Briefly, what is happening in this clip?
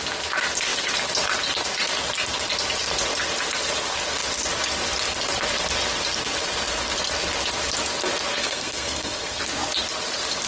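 Battered dandelion flowers deep-frying in hot oil: a dense, steady crackle with many sharp pops, which the cook puts down to air trapped inside the hollow flower heads and stems.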